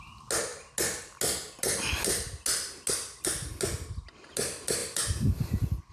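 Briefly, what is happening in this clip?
Hammer tapping a punch against a rusty, sticking spool in a John Deere 3038e rock shaft valve body to work it loose.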